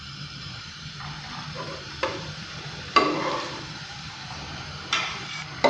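Turmeric-coated fish pieces sizzling in a little hot oil in a non-stick frying pan while being shallow-fried. About five sharp taps of a metal spatula against the pan as the pieces are laid in, each followed by a brief swell of sizzling; the loudest comes about two and a half seconds in and two more near the end.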